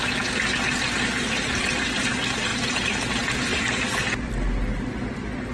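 Chicken pieces frying in a sauté pan: a steady sizzle with fine crackles, which cuts off suddenly about three and a half seconds in, leaving only a faint hiss.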